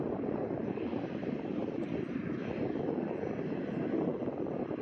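Boeing 737's CFM56 turbofan jet engines running steadily at low power as the airliner taxis and turns on the runway.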